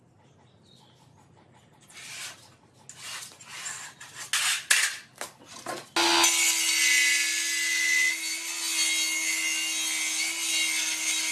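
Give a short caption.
A few scattered knocks from wood being handled.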